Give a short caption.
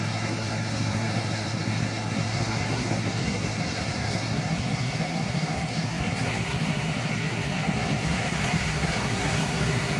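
Telescopic boom lift's engine running steadily.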